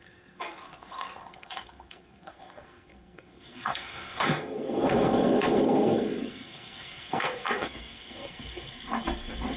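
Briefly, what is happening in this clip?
Wire whisk beating a thin egg-and-milk-tea custard mixture in a glass mixing bowl.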